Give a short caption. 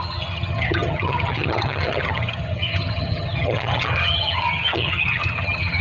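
Water dripping and trickling off a wet fishing net as it is paid out over the side of a wooden canoe, with small splashes and scattered sharp knocks.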